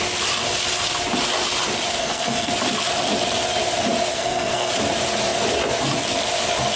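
Plastic bag wrapping a boxed speaker crinkling and rustling as hands grip it and pull it up out of a cardboard box, in irregular crackles, over a faint steady hum.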